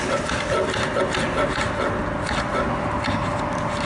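Chef's knife chopping andouille sausage on a wooden cutting board: irregular sharp taps of the blade hitting the board, two or three a second.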